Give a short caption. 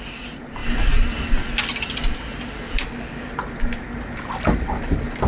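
Fishing rod and reel handled on a small boat.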